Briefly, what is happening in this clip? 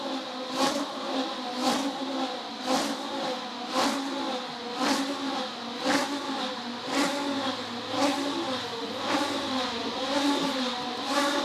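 Electric RC car circling round the inside of an inflated clear plastic zorb ball. Its motor whine rises and falls in a steady cycle.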